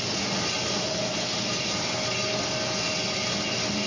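Steady machine running noise: an even whirr with a constant hum, unchanging throughout.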